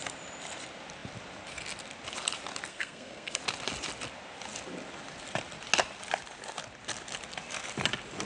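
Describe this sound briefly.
Smartphone packaging being handled: a paper leaflet, plastic bag and cardboard box rustling and crinkling.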